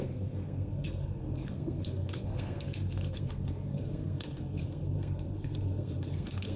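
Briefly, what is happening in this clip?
Close-miked chewing and wet mouth sounds of a person eating rice and fried fish by hand: irregular smacks and small clicks.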